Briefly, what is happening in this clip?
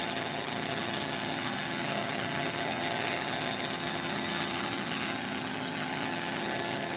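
The small engine of a floating suction dredge running at a steady, unchanging speed, driving the dredge's water pump.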